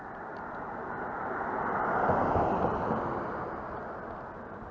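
A car driving past, its engine and tyre noise swelling to a peak about halfway through and then fading away.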